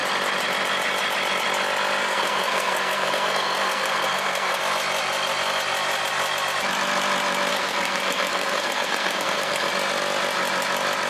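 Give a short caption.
Two-stroke engine of a homemade toy tractor running on a test drive, holding a steady pitch and not revving out: it is making almost no power, which the builder puts down to an exhaust pipe made too short.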